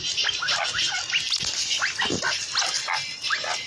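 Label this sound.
francolin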